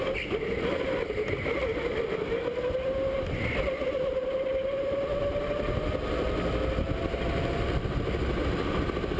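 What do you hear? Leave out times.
Electric go-kart motor whining, its pitch rising and falling over and over as the kart speeds up and slows through the corners, over steady wind and tyre noise.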